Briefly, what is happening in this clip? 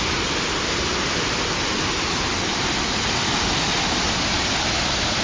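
Rushing water of a small waterfall on a rocky rainforest creek.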